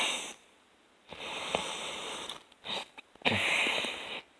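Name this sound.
breathing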